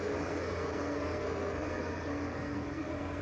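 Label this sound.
excavator engine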